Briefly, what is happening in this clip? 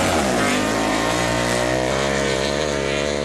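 Two modified street motorcycles launching together on a dirt drag strip and pulling away at full throttle.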